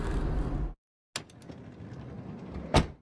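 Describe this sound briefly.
A car driving on a wet road, heard from inside the cabin: steady engine hum and tyre noise.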